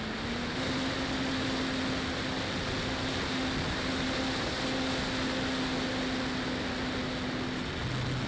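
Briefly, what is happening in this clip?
ParkZone T-28 park flyer's electric motor and propeller in flight, heard from the onboard camera under loud wind rush.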